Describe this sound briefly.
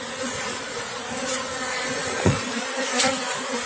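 A wild honeybee colony buzzing in a steady hum as its comb is handled; the bees are agitated, having been given little smoke.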